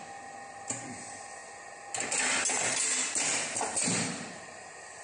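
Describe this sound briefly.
Automatic lead-bullet casting machine cycling.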